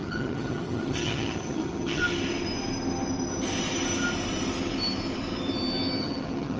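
JR Central 117 series electric train squealing as it brakes to a stop at a station platform: several thin high-pitched squeals over a steady low rumble, with two short hisses about a second apart early on and another hiss from about halfway through.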